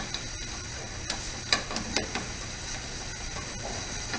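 Light metal clicks and taps as a part is slid into and fitted inside the open gearbox housing of a Bridgeport 8F power feed. There are a handful of them in the first couple of seconds, the loudest a little under two seconds in, then only odd faint ones.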